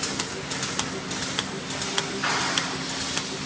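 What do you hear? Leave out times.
Three-side-seal plastic bag-making machine running.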